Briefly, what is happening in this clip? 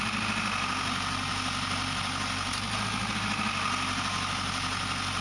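Tractor engine idling steadily with its hydraulics running a disc hedger's boom, a steady whine over the low engine hum.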